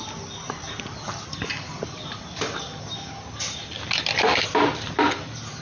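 Steady high insect trill, with a short cluster of sharp clacks about four seconds in as a tape measure is brought against the wooden board and its blade pulled out.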